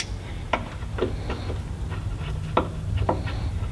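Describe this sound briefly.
Scattered sharp clicks of a ratchet and socket working the bolts of a Caterpillar 3406B's fuel primer pump, about seven separate ticks over a faint low hum.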